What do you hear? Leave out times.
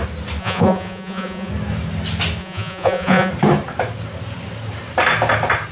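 Bamboo pole and paint roller being handled: a scattering of separate knocks and clatters.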